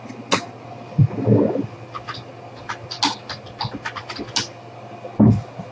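Typing on a computer keyboard: a run of quick, light key clicks over a couple of seconds. A dull thump near the end, the loudest sound, with a softer knock and rustle about a second in.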